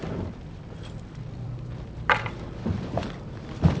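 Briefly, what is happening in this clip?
A bag being handled and set down on a bed: a handful of short clicks and knocks.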